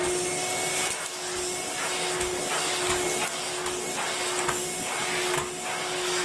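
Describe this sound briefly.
Numatic canister vacuum cleaner running steadily: a constant motor hum and suction hiss.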